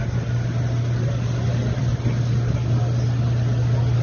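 Steady low hum of machinery from the standing Canadian Pacific Hudson steam locomotive 2816, with no rhythm or change in pitch, and faint crowd voices under it.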